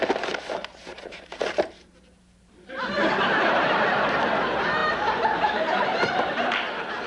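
Studio audience laughing, starting about two and a half seconds in after a few short clicks and a brief hush.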